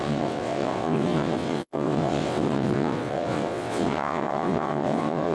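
Busy bowling alley din: bowling balls rumbling down the lanes and pins crashing across the house, over crowd chatter. The sound drops out for an instant about one and a half seconds in.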